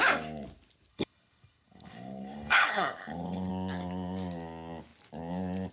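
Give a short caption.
Two dogs play-fighting, growling in long rumbling stretches with short pauses.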